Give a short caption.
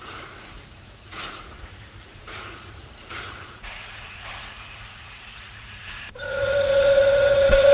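Steam locomotive sounds.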